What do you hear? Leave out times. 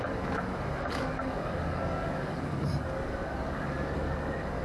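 Inside a lorry cab.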